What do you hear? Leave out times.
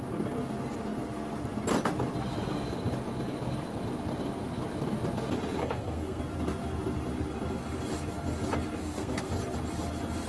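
An engine running steadily, with a few sharp knocks.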